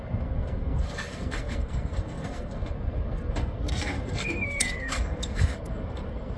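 Metal spoon clinking and scraping against a cooking pot in short sharp clicks, over a steady low rumble. A short high call that rises and then falls comes about four seconds in.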